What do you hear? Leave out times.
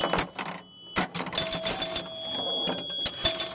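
Electromechanical pinball machine in play, heard from under the playfield: rapid clicking and clacking of relays, switches and coils firing, with bells ringing on and off.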